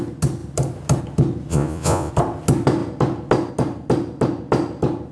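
Stone pestle pounding black peppercorns and cumin seeds in a stone mortar: a steady run of sharp knocks, about three a second.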